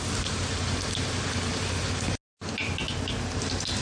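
Hot oil sizzling steadily as a folded flour-tortilla chimichanga shallow-fries in a pan. After a brief dropout about halfway, sharper crackles and light clicks come as a metal slotted spatula lifts and turns it.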